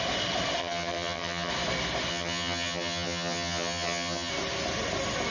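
Large band sawmill running and cutting lengthwise through a banyan log, a steady hissing noise of the blade in the wood over the even hum of the machine.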